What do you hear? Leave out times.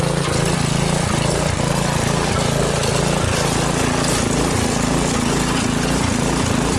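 Small petrol engine of a walk-behind rotary tiller running steadily under load as its tines churn through dry soil.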